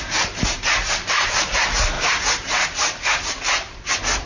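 Fingers scratching on a tiled floor in quick, faint strokes, about four a second, that stop shortly before the end.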